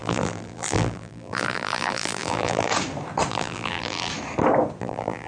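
Large paper sheets rustling and flapping as they are turned by hand, with a few sharp taps and a dull thump near the end.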